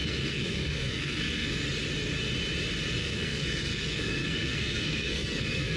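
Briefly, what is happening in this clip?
Jet airliner engines at takeoff thrust, heard from outside: a steady, loud rumble with a high-pitched engine whine made of several held tones over it.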